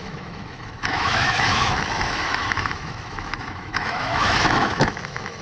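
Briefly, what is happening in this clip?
Onboard sound of a Traxxas 1/16 Mini E-Revo electric RC truck driving hard on asphalt, with its motor whine and tyre noise surging in bursts as the throttle goes on and off.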